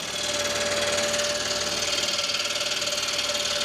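Scroll saw running and cutting through a small block of aspen: a steady buzz with one constant tone running through it.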